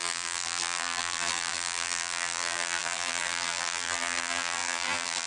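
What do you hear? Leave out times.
Marinated chicken pieces deep-frying in hot oil, a steady sizzle.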